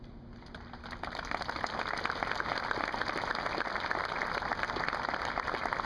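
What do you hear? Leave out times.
Audience applauding.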